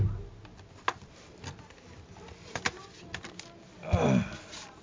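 Scattered sharp plastic clicks and a soft knock as a laptop keyboard is pressed and snapped into its clips, with a short creak with a falling pitch about three and a half seconds in.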